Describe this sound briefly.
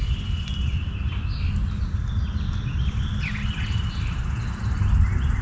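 Several songbirds singing, with rows of short repeated notes and a few held whistled notes, over a steady low rumble of outdoor background noise.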